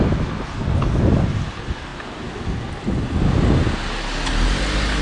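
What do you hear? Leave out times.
City street traffic at an intersection.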